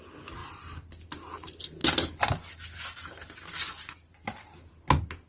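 Snap-off craft knife drawn through card along an acrylic ruler on a cutting mat, a short rasping cut, followed by scrapes and rustles as the card and ruler are handled, and one sharp knock a little after four and a half seconds in.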